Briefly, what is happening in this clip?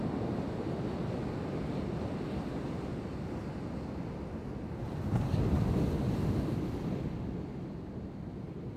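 Atlantic surf.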